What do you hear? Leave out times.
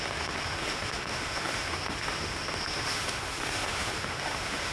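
Steady rain with many separate drops tapping, over a continuous high, rapidly pulsing animal call.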